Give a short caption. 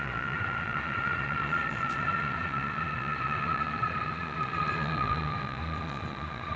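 Jet engines of NASA's four-engine KC-135 rolling along the runway: a whine of several high tones that slowly fall in pitch, over a low rumble.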